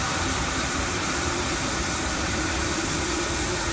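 Water from a garden hose running into a watering can: a steady hiss.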